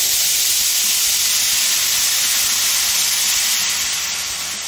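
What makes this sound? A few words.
liquid sizzling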